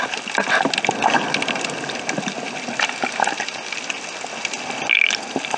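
Underwater sound picked up by a diving camera: a steady hiss with scattered short clicks and crackles, and one short, louder rush of water noise about four and a half seconds in.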